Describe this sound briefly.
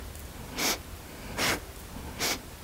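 Rhythmic yogic breathing.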